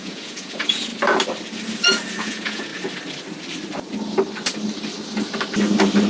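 Light knocks and clicks of glued pine workpieces being handled and set down on a table saw's cast-iron top, with a bar clamp being brought to them. The loudest is a short, high squeak-like click about two seconds in, over a faint steady hum.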